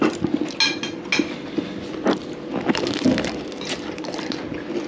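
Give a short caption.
Chopsticks and spoons clinking and tapping against porcelain plates, bowls and glasses at a dinner table, in short scattered clicks with a few brief ringing chinks.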